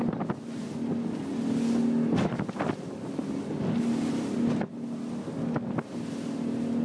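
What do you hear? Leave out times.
Twin Suzuki outboard motors running steadily at high revs under full throttle, a droning hum under rushing wind and water.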